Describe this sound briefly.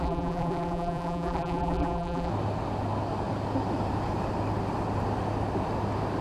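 Steady wash of ocean surf.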